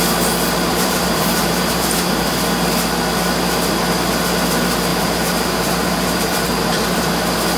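Steady low hum and faint hiss of a running desktop computer in a quiet room, unchanging while it boots.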